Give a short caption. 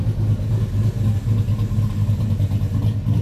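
Cammed V8 of an SS pickup truck with a 228/228 camshaft, idling steadily at one pitch with no revs.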